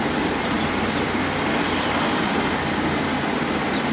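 Steady background noise, an even hum and hiss with no distinct events.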